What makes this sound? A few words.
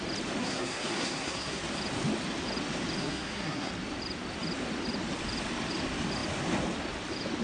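waves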